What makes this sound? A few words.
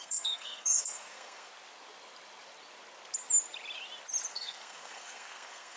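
songbird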